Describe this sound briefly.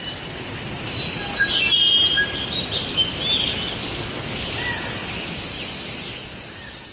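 Birds chirping over a steady outdoor background hiss.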